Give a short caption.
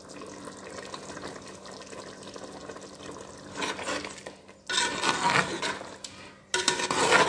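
Steel spatula stirring thick, simmering chicken curry in an aluminium pot.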